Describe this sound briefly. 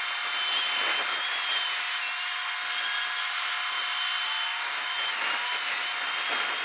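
Track maintenance machines working, a tamper and a ballast regulator, heard as a continuous rasping, sawing-like noise with only the higher pitches present. It swells louder a couple of times and carries a few brief whistling glides.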